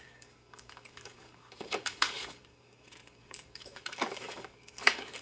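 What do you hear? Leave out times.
Thin plastic mold being peeled and worked off a freshly set plaster casting.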